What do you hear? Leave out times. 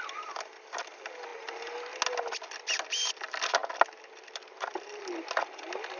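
Wooden parts clicking and knocking as pine arms are handled and fitted onto bolts on a metal-topped workbench, in many short irregular taps.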